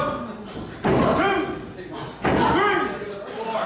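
A wrestler's booted kicks landing on an opponent slumped in the ring corner: three sudden thuds, a little over a second apart, each followed by shouting.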